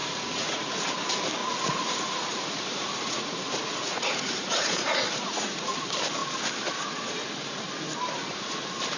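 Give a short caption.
Footsteps of people jogging on dry grass, passing close by, over a steady outdoor hiss.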